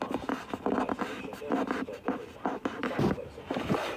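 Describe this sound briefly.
Paper being handled by hand: irregular scraping, crinkling and sharp clicks.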